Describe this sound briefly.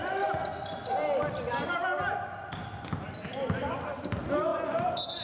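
A basketball bouncing on a hardwood gym floor amid players' shouting, echoing in a large gymnasium.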